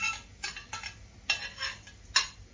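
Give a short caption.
Metal slotted spatula clinking and scraping against a stainless steel pan as chopped capsicum, tomato and green chilli are pushed in off a plate.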